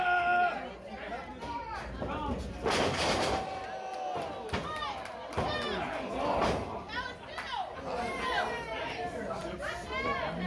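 Wrestlers' bodies hitting a wrestling ring's canvas with a heavy thud about three seconds in, amid voices shouting from the crowd and ringside.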